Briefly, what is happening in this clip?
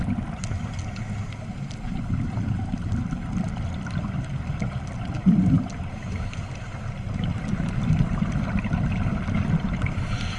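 Underwater sound of scuba divers breathing through regulators.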